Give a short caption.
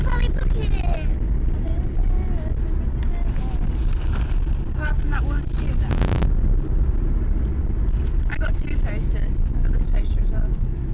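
Road and engine noise inside a moving car's cabin: a loud, steady low rumble.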